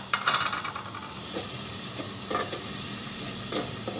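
Sliced onions sizzling in hot mustard oil in a clay pot, with a steady hiss, while a wooden spatula scrapes and knocks against the pot in a few separate stirring strokes, the loudest right at the start.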